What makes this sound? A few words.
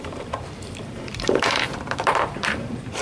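chess pieces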